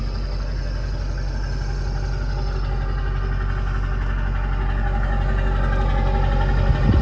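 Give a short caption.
School bus engine idling steadily.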